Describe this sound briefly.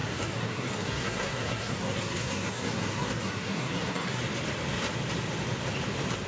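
Freight train's open wagons rolling past at close range: a steady rumble of wheels on rails, with clattering over the rail joints.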